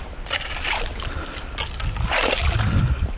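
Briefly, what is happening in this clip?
Metal ice skimmer scooping slush and ice chips in a hole through lake ice.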